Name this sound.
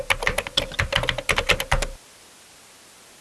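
flour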